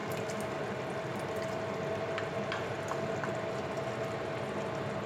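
Chicken simmering and sizzling in a frying pan under freshly added tomato sauce, with a steady hum underneath. A wooden spatula knocks against the pan a few times about halfway through, once a little louder.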